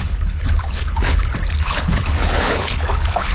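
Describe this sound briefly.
Estuary water lapping and trickling against rocks at the water's edge.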